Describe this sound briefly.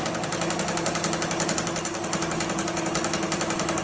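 Antique 35mm film projector mechanism running at full speed with no film in, a steady rapid mechanical clatter.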